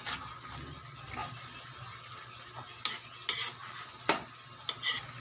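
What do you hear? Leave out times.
Metal spatula scraping and clinking against a large metal wok as rice noodles are stirred and tossed, in irregular sharp clanks, over a steady sizzle of frying.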